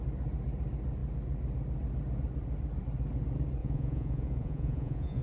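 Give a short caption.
Motorbike engine running at a steady speed while riding, a low, even pulsing drone.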